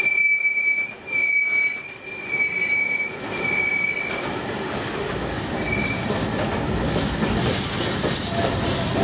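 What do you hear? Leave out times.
A long rake of open box freight wagons rolling past, with steady wheel-on-rail running noise.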